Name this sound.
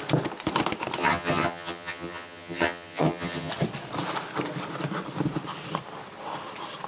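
plastic packaging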